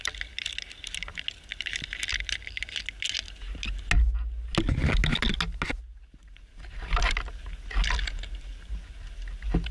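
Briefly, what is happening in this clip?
A diver's breathing gear heard underwater.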